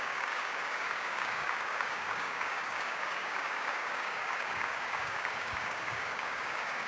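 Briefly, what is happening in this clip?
Large audience applauding steadily, a long ovation of dense clapping that keeps up throughout.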